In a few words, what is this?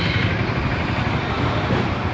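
vehicle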